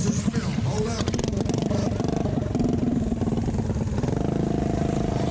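A mini bike's small engine running up close, its note wavering, then holding steady for the last second and a half.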